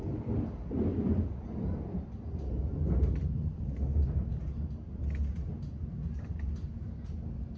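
Passenger train running, heard from inside the carriage: a low, uneven rumble of wheels on the track with a few faint clicks.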